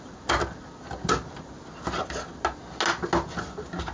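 Polydron Frameworks plastic pieces clicking as a net is folded up into a cube: about five sharp, separate snaps at irregular intervals.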